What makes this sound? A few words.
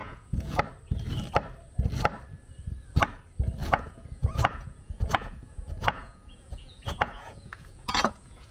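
chopping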